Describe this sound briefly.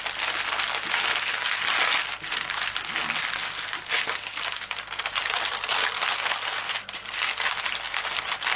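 Small clear plastic bags of diamond painting drills crinkling as they are handled and gathered into a stack.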